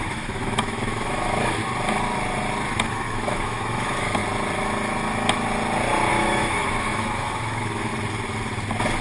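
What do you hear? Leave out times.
ATV engine running at varying throttle while the quad is ridden over a bumpy, muddy trail.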